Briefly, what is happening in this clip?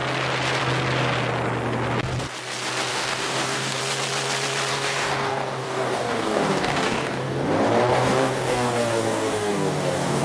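Airboat's engine and propeller running loud at speed.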